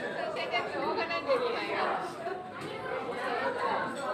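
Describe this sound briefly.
Many voices talking over one another in a large, busy room: the babble of diners.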